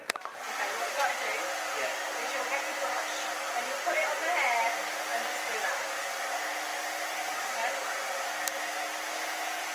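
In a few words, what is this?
hair dryer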